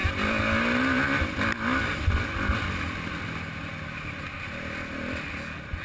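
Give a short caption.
Yamaha YZ motocross bike's engine heard from on board, revving up and easing off over and over as it is ridden around a dirt track, with scattered sharp knocks.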